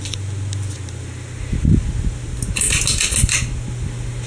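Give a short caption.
Harbor Breeze Armitage hugger ceiling fan running with a steady low motor hum.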